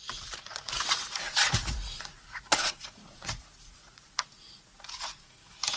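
Handling noise of a plastic monitor and its stand being turned upright on a foam packing sheet: rustling and scraping with a dull thump about one and a half seconds in, then a few scattered clicks and knocks.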